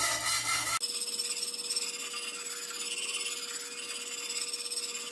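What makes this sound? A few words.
knife sharpening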